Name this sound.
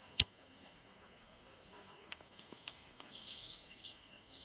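insects, chopping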